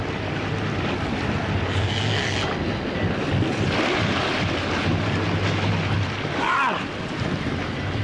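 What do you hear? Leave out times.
Sportfishing boat's engines running astern, with propeller wash churning the water and wind buffeting the microphone.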